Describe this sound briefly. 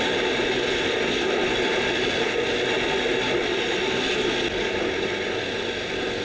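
Dirt bike engine heard from on the bike while riding through soft sand.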